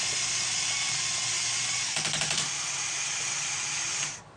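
LEGO Technic Power Functions motor and gear train whirring steadily as it lowers the crane boom. There is a quick run of clicks about one and a half seconds in, and the motor cuts off suddenly a little after three and a half seconds in, as the crane comes fully down.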